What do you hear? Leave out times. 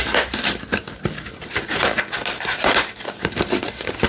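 Packaging being torn open and crinkled by hand.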